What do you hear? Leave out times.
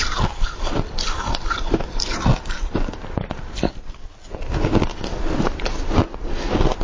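Chunks of frozen shaved ice coated in matcha powder being bitten and chewed: dense, irregular crunching and cracking of ice, one crunch after another.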